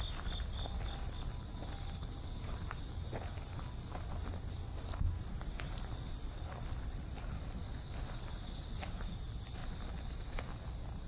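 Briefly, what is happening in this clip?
Dense night chorus of autumn crickets, steady high-pitched ringing trills that the uploader identifies as bell crickets.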